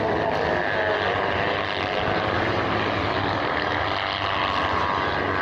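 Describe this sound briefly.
Kart-cross karts with Citroën 2CV 602 cc air-cooled flat-twin engines racing on a dirt track, their engines revving up and down through the gears and corners.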